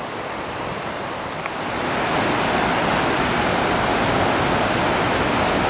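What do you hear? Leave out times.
Steady rushing of whitewater in a river gorge, with some wind on the microphone. It dips a little.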